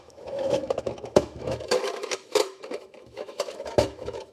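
An old Huot steel drill-bit index case being handled and pried open: a rapid run of metallic clicks and knocks, with the sheet-steel case ringing between them.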